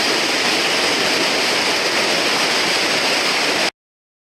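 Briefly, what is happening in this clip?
River whitewater rushing and churning steadily, a constant hiss of foaming rapids.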